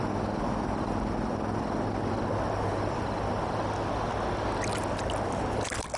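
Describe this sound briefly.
Water rushing and gurgling.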